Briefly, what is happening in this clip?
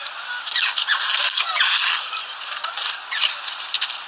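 Eurasian bullfinch landing on a snowy bird feeder and pecking at seeds.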